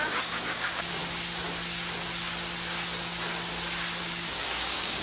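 Kärcher pressure washer spraying water onto a floor: a steady hiss of the jet, with the machine's hum heard from about a second in until shortly before the end.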